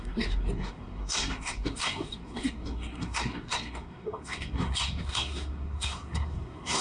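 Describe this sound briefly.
Close-up eating sounds: wet chewing, lip smacks and slurps of crisp cold shredded potato and rice, with a few louder slurps among rapid small mouth clicks.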